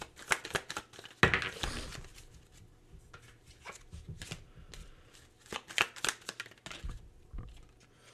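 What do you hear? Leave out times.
A deck of tarot cards being shuffled by hand: a run of quick, irregular card snaps and slides.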